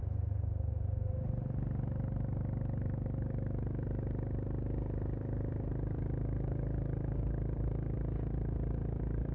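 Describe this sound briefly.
Honda H'ness CB350's single-cylinder engine and exhaust running under way.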